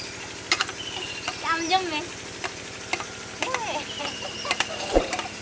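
Hands rubbing and squeezing mango pieces in a steel colander, a scraping, rustling sound with scattered sharp metal clicks.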